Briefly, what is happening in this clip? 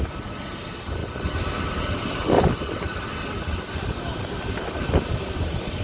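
Steady high whine of jet turbines at idle over a rushing noise bed.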